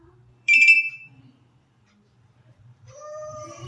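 A single short, high-pitched tone about a second in, the loudest sound here. Near the end comes a faint, wavering pitched call.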